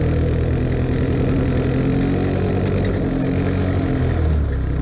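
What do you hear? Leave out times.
A 150 cc Chinese ATV engine running as the quad is ridden over rough trail and creek bed. The engine note rises and falls with the throttle.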